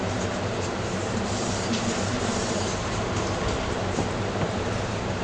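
Steady background hiss with a low electrical hum underneath, even throughout.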